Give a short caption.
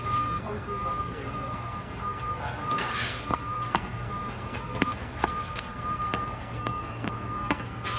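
Snow shovel scraping and knocking on the paved court in irregular strokes, over a steady low traffic rumble and a continuous high-pitched tone.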